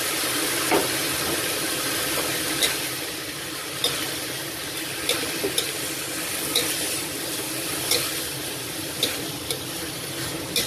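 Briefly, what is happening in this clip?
Shrimp, banana blossom and spice paste sizzling steadily in a pan while being stir-fried.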